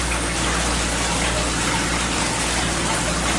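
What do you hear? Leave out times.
Steady splashing and trickling of water running into a seawater fish tank, over a low steady hum.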